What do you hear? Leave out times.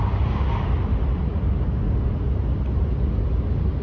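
Steady low rumble inside the passenger cabin of a running E5-series Hayabusa Shinkansen bullet train.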